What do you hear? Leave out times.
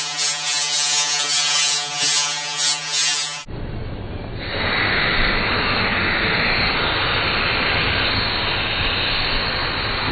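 Short, irregular hisses of a spray-paint can tagging a wall, over a steady electrical hum.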